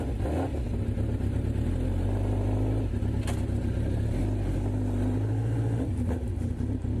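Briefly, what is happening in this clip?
Kawasaki Z1000 inline-four motorcycle engine running steadily just after a cold start, which the rider suspects is not quite warmed up yet, as the bike pulls away slowly.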